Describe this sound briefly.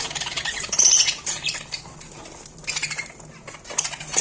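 A flock of budgerigars chirping and chattering in irregular bursts, with brief wing flutters.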